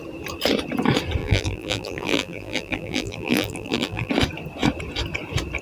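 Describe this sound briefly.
Close-up chewing and eating of fish curry with rice: wet mouth sounds with many sharp, uneven clicks. A faint steady high whine sits underneath.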